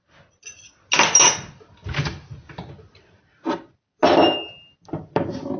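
Kitchen dishes and utensils clattering: several separate knocks and clinks, the loudest about a second in and again about four seconds in, one leaving a brief metallic ring.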